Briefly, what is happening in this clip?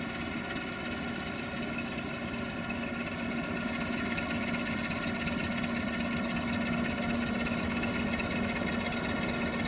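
Sulzer six-cylinder diesel engine of a CFR 060-DA (LDE2100) diesel-electric locomotive running at a steady pitch as it hauls a train of tank wagons slowly closer, growing gradually louder.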